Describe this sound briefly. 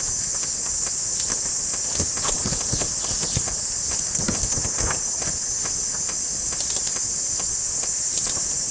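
Computer keyboard typing: irregular short key clicks, singly and in quick clusters, over a steady high hiss.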